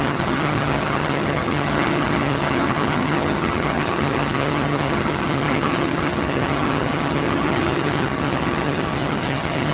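Plastic recycling machinery running steadily with a constant motor hum and a broad mechanical drone, while plastic granules spill from its outlet.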